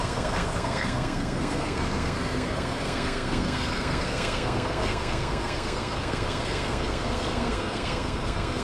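Steady din of a vehicle engine running, mixed with the murmur and cries of a crowd's voices.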